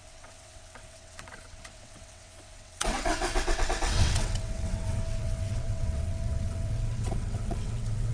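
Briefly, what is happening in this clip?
A faint steady hum.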